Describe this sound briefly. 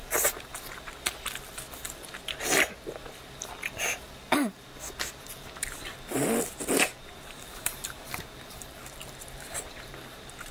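Close-miked eating: beef bone marrow, stewed soft, sucked and slurped out of the bone sections, with wet chewing and mouth smacks between.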